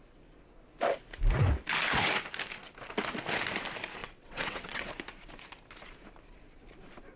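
Brown kraft paper wrapping torn open by hand: a few loud rips a little over half a second in, then softer tearing and rustling as the paper is pulled away from a box.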